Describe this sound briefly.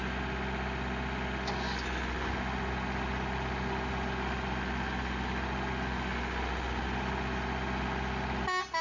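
7-ton excavator's diesel engine running steadily under load.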